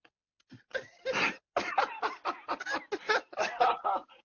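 Men laughing hard over a video call, in rapid breathy bursts that start about a second in, with cough-like gasps mixed in.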